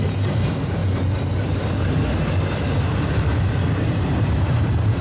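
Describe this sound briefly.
Double-stack intermodal container train's well cars rolling steadily past: a continuous loud rumble of steel wheels on rail, with scattered clicks and clacks and a faint high wheel squeal now and then.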